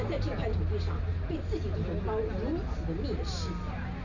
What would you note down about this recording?
Speech, writers are protesting government, Binaural recordings, Sony PCM D50+ Soundman OKM II